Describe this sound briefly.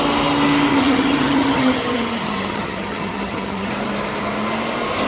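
Ecovacs Deebot OZMO T8+ robot vacuum running on carpet: a steady whine from its suction motor over brush and wheel noise.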